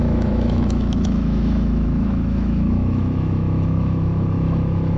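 Small outboard motor running steadily at cruising speed, pushing a skiff along, with the rush of water and wind beneath it.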